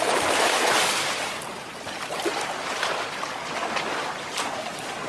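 Pool water splashing under a swimmer's front-crawl strokes, louder in the first second or two, with a few sharp slaps of arms entering the water.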